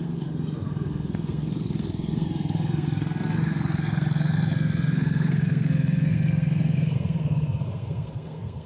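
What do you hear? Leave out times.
A small engine running steadily with a low, even hum.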